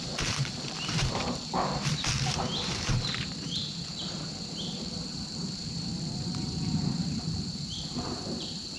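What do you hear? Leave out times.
Steady high insect drone at two pitches, with many short high chirps scattered through it. Over this come intermittent rustling and cracks of twigs and dry leaves as an eagle shifts about in its stick nest.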